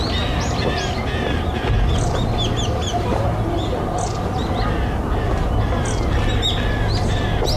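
Small birds chirping: many short, high notes, some rising and some falling, come in quick scattered runs throughout, over a faint steady background hum.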